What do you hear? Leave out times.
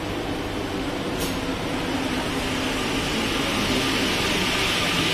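Two MPL 85 rubber-tyred metro trains passing each other in a station.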